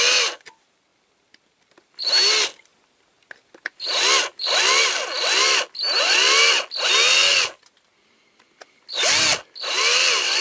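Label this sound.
electric drill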